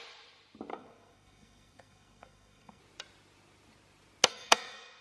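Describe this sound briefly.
Handsaw being reassembled: clicks and knocks as the wooden handle is fitted onto the steel blade and the saw screws are turned in with a screwdriver.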